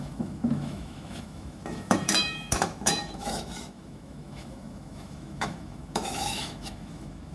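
Steel spoon stirring and scraping soaked poha (flattened rice) around a metal kadai, in slow, irregular strokes. About one and a half seconds in, a cluster of ringing metal clinks as the spoon knocks against the pan.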